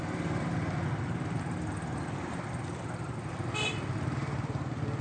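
Honda CD-70's small single-cylinder four-stroke engine running steadily at low riding speed. A short horn beep sounds about three and a half seconds in.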